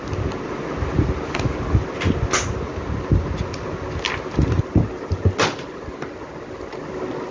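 Picture books handled in a cardboard box: covers flipped open and books lifted and set down, giving irregular soft knocks and a few sharp paper clicks.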